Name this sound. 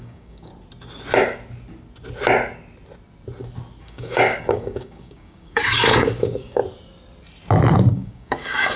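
knife chopping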